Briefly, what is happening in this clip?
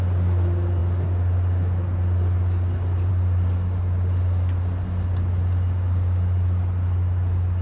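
Loud, steady low drone of a running engine, holding one pitch without change.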